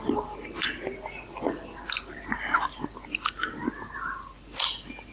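Soft, quiet lip smacks and tongue clicks of someone tasting the milk-flavoured powder on a baked banana chip, with a sharper click near the end.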